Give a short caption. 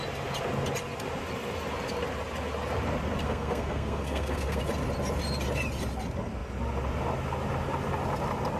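Diesel engines of heavy earthmoving machinery running steadily.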